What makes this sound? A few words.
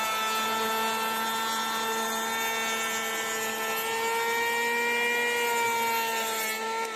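electric planer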